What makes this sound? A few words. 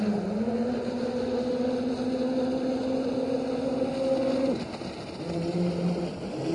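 RC boat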